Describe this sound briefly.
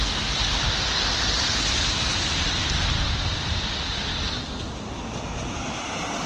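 Steady rushing noise of wind on the microphone.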